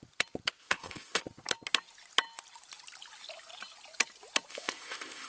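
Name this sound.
pouring water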